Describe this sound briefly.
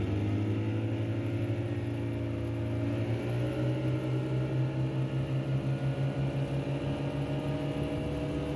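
Speedboat engine speeding up.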